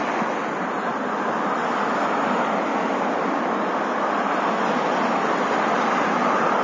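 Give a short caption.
Steady wash of multi-lane highway traffic, mostly tyre noise from cars and vans passing in both directions, with no single vehicle standing out.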